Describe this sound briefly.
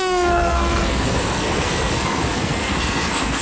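Class 335 diesel locomotive passing close at speed.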